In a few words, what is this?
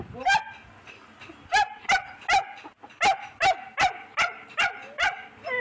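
dog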